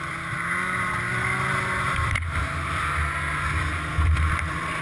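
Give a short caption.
Polaris Indy 500 snowmobile's two-stroke engine under way.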